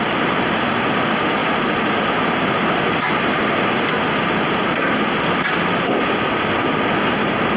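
Steady hum of an old forklift running some distance away, with a handful of short sharp clicks in the middle.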